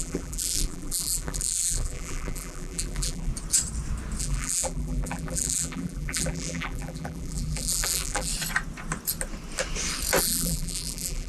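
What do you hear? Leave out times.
Light clicks and taps as the sewing machine and its thread are handled.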